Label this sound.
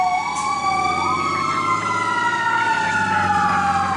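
siren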